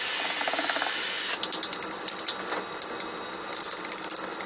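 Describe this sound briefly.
Food-prep handling sounds: a spatula stirring sauce in a stainless-steel bowl with faint scrapes.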